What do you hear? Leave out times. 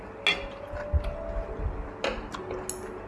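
Metal chopsticks and tongs clicking and clinking against a grill plate and bowls while food is picked up, in scattered separate taps.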